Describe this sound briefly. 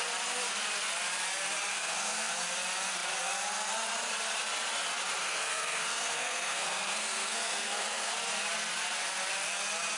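Several quarter-scale gas RC race cars' small two-stroke engines buzzing continuously around the track, their overlapping pitches rising and falling as they accelerate and lift off.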